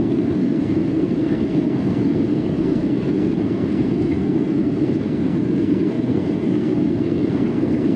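Steady cabin noise inside a Boeing 737-800 in its climb after takeoff: its CFM56 engines and the airflow heard as an even, unbroken rumble.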